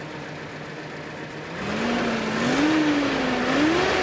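1978 Datsun 620 pickup's 2.0-litre L20B four-cylinder engine idling smoothly, then revved from about two seconds in: the pitch climbs, dips briefly and climbs again before easing back toward idle.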